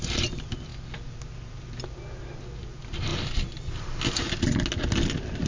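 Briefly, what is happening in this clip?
Glass beads and metal costume jewelry clicking and rattling against each other as pieces are picked up and handled, in a handful of scattered clicks and rustles.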